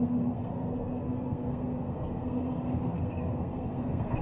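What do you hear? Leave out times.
MAZ Zubr truck crane on the move: its diesel engine and the road noise make a steady rumble.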